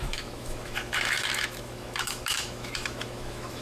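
Light clicks and a brief scrape of small pieces being picked up and set down on a hard work surface, a few separate taps with a short rustling scrape about a second in.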